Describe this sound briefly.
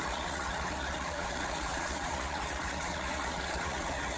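A fire engine's diesel engine running steadily with an even low throb, driving its pump to supply the hose lines.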